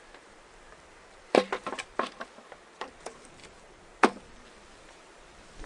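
A few sharp knocks and cracks: a quick cluster about one to two seconds in, a few faint ones after, and one single sharp crack about four seconds in.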